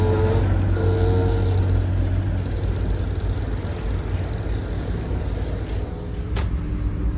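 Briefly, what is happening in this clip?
Class 189 (Siemens ES64F4) electric locomotive moving slowly with a freight train, with a steady low hum throughout.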